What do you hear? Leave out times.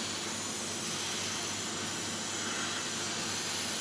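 Sandblasting gun in a vacuum blasting cabinet firing continuously, a loud, steady hiss of compressed air and abrasive striking a metal plate, stripping it to bare metal.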